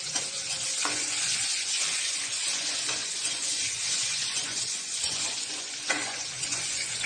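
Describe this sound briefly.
Hot oil sizzling in an iron kadai for a dal tempering, with seeds and dried red chilli crackling and a metal spatula scraping and clicking against the pan.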